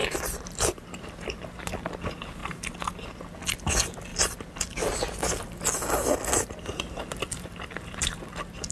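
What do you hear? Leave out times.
Close-miked eating sounds: biting into and chewing large braised chicken drumsticks, in irregular short bursts.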